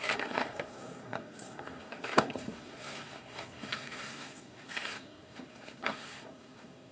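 Paper gift bag and ribbon rustling and crinkling as they are handled and the ribbon is wrapped around the bag: short, irregular rustles with a few sharper crackles, the loudest near the middle.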